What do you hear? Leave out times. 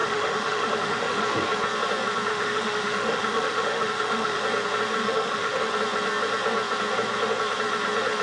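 Electric stand mixer motor running steadily as it kneads sourdough bread dough.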